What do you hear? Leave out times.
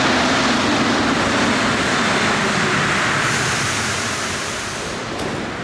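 Rubber-tyred MP59 Paris Métro train running in along the platform and braking.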